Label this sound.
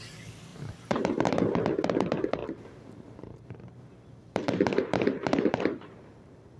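fireworks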